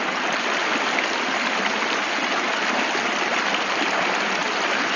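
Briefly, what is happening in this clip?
Creek water running over nearby waterfalls: a steady, even rush of water with no breaks or distinct splashes.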